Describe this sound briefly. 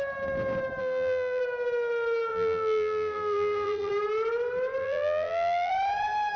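Outdoor emergency warning siren sounding a loud, slow wail in a monthly system test.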